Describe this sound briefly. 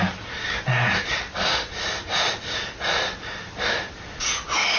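A person gasping and breathing heavily.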